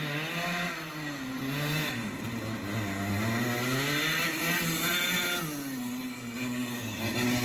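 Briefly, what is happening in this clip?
Go-kart engine revving up and dropping back again and again as the kart accelerates and slows between slalom cones.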